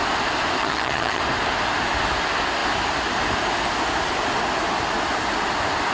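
Steady, even rush of surf on a beach, with no separate waves standing out.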